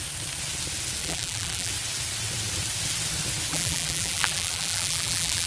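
Beef burger patties sizzling steadily on a cast-iron plancha over a wood fire, growing slightly louder, with a faint click about four seconds in.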